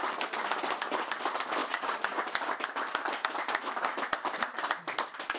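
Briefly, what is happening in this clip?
A small group of people clapping their hands in applause.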